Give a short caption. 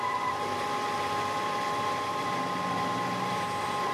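CNC lathe running, with a steady high whine from the spindle drive over the noise of the cut.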